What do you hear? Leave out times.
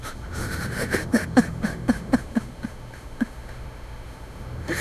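A man breathing hard during a hug: a quick run of short breaths with a faint voice in them.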